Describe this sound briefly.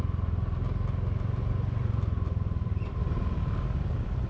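Motor scooter engine running on the move, with a steady low rumble.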